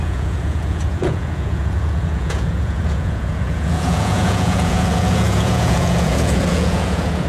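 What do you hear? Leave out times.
CSX GE ES40DC diesel-electric locomotive approaching slowly, its engine a steady low drone.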